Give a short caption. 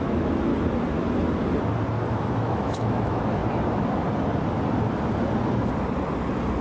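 Heavy city street traffic: a dense, loud rush of passing vehicles.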